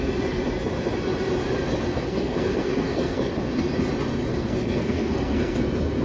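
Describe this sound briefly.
Freight cars of a mixed manifest train, covered hoppers and tank cars, rolling steadily past: a continuous, even noise of steel wheels on the rails.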